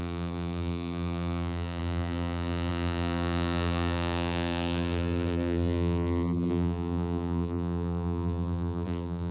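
A 1967 Dodge Coronet 440 with aftermarket headers drives past. The engine sound builds to its loudest about two-thirds of the way through as the car goes by, then drops in pitch and eases off as it drives away.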